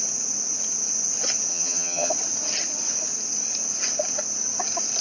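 Steady high-pitched insect drone, with a few faint short clicks and chirps scattered over it.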